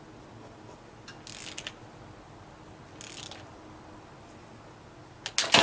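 Ratcheting torque wrench with a socket on a suspension fork's 26 mm top nut, tightening it to 10 newton metres. Two short bursts of ratchet clicking come first, then a louder clatter of sharp clacks near the end as the wrench comes off the nut.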